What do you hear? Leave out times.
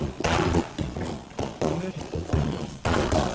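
A handheld taekwondo kick paddle being struck by bare-foot kicks.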